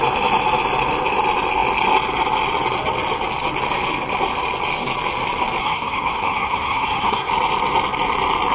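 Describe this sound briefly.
Whirlpool built-in automatic coffee machine frothing milk for a cappuccino.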